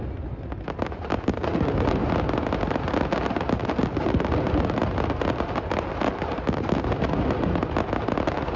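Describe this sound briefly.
Aerial fireworks going off.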